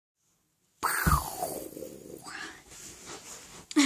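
After about a second of silence, a sudden burst of rustling and bumping as a person moves onto the bed in front of the camera. A short sound falling in pitch comes at the start, followed by uneven handling noise.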